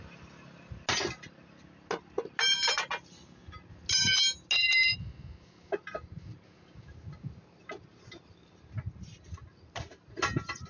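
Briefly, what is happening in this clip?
Sledgehammer blows on a tool set against a steel truck wheel rim, working the tyre bead off.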